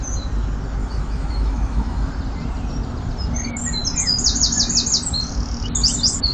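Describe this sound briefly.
Songbirds singing.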